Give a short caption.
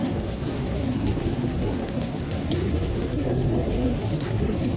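Thunderstorm: steady rain pattering down under long rolling thunder.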